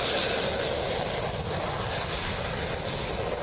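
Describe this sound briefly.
Sukhoi Su-30MKI fighter jet taking off and climbing away.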